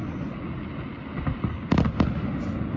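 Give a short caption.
Fireworks display.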